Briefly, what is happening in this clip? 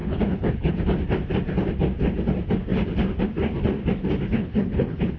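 Steam locomotive working under power on the main line, its exhaust beating in a fast, even rhythm.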